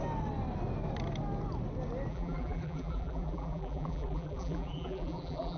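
Outdoor ambience: faint distant voices and calls over a steady low rumble.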